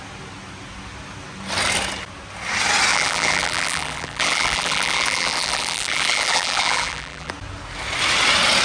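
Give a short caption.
Toy radio-controlled off-road jeep driving in spurts.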